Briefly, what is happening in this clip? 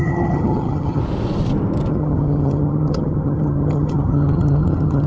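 A car driving along a road, its engine and tyre noise as a steady low rumble heard from inside the cabin.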